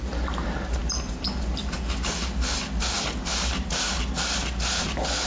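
Trigger spray bottle squirted again and again onto paper towels: after a couple of seconds of faint handling clicks comes a rapid run of short sprays, about three a second.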